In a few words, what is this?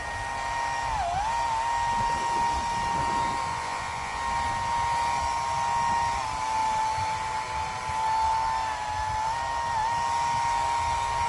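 power tool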